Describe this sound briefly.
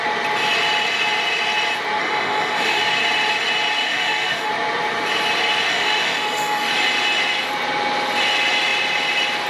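Machine spindle running while a number 25 pilot drill cuts a hole for a 10-24 tap in metal.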